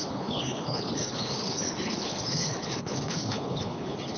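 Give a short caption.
Several songbirds chirping and singing together, short high calls and trills overlapping one another, over a steady low background hiss.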